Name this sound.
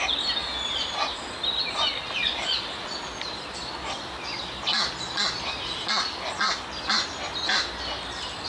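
goose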